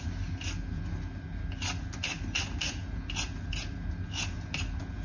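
Vegetable peeler scraping the skin off a raw potato in short strokes, about two a second, two of them sharper about two and a half seconds in.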